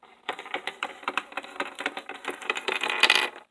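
Plastic Littlest Pet Shop figurines tapped and hopped along a wooden tabletop by hand, a rapid run of small clicks and clatters, growing louder near the end.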